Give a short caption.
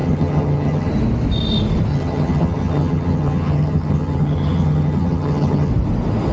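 Steady low rumble of road noise from a car driving along a city road.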